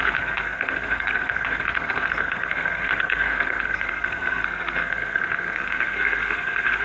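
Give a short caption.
Bicycle riding over paving slabs, heard through a Drift HD170 action camera carried on the bike: a steady rattle and road noise, with scattered sharper knocks over bumps in the paving.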